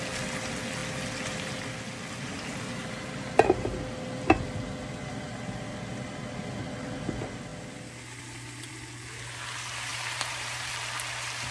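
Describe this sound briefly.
Sitaw (long beans) and pork sizzling as they stir-fry in rendered pork fat, with a wooden spatula scraping and knocking against the pan now and then.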